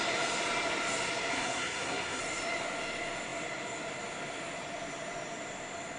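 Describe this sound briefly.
Iron ore train's wagons rolling round a curve, the wheels squealing in a steady high ring over the rumble. The sound fades gradually as the train draws away.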